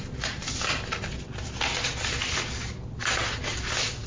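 Small paper seed envelope being handled and opened, crinkling and rustling faintly in several short bursts.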